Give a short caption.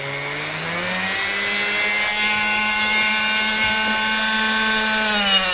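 Dremel rotary tool running a thin metal slitting disc.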